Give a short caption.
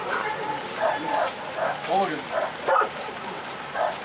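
A dog barking, four short barks.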